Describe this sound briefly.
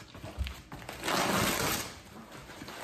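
Rustling and crinkling of foam packing wrap pulled off a folding chair's legs, in several loud bursts, with a few clicks and knocks as the legs are handled.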